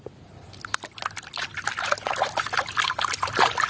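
Muddy water splashing and sloshing in a plastic basin as a hand swishes and scrubs a plastic toy in it, starting about a second in and going on as irregular, quick spatters.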